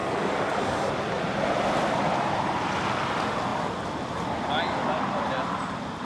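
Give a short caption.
Large aircraft passing overhead.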